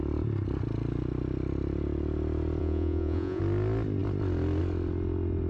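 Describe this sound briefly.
Small dirt bike's engine running under way up a rough dirt track, its note rising and falling with the throttle, with a few brief rattles over the bumps.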